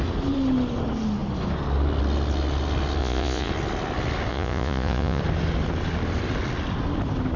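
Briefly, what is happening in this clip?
Highway driving noise on an open flatbed trailer: wind buffeting and road rumble over the steady drone of a semi tractor's diesel engine pulling the load. The low rumble swells and eases in long stretches.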